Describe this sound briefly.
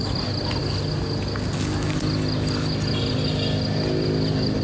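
Steady high insect trill.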